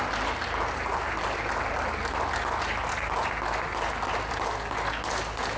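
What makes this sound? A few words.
crowd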